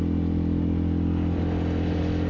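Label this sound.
outboard motor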